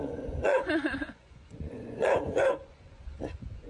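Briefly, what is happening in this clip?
Dogs barking: about a dozen short, sharp barks at uneven intervals.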